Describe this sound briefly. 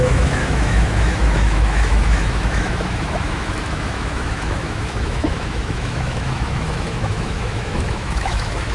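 Fountain jets bubbling and splashing into a shallow pool, a steady rush of water.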